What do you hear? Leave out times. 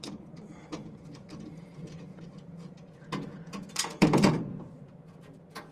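Hand work on a gas furnace's burner assembly as the flame sensor, held by one screw, is unscrewed and pulled out. There are scattered small metallic clicks and ticks.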